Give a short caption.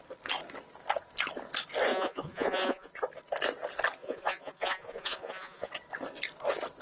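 Eating sounds of braised pork knuckle: biting into the skin, wet chewing and mouth clicks, coming thick and irregular throughout.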